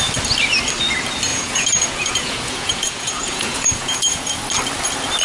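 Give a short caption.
Two greyhounds play-fighting.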